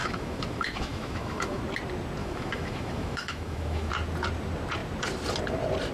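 Scattered light clicks and taps of a Newell C229 reel's side plate being handled and seated on the graphite frame while it is centered, about a dozen irregularly spaced ticks.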